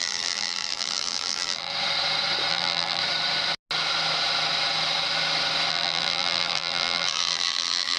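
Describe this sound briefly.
Homemade belt-driven wood lathe running with a steady motor hum while a hand-held turning tool cuts a spinning square wooden blank down to round, giving a continuous scraping hiss of wood being shaved.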